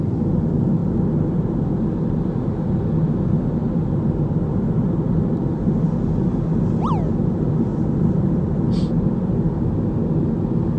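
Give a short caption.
Wind and road noise inside a moving car with the side window open: a steady low rumble of rushing air that holds even throughout.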